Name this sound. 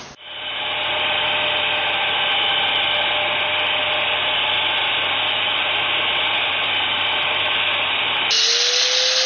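file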